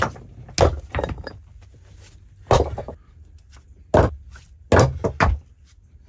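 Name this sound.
knocking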